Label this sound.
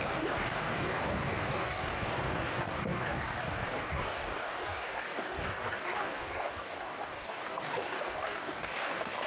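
river water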